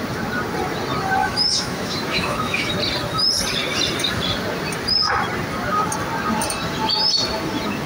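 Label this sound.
bird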